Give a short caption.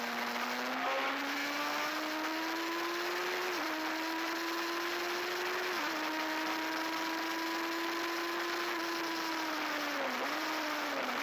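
Racing motorcycle engine heard from on board at full race pace. Its note climbs and drops sharply several times with throttle and gear changes, over steady wind rush on the microphone.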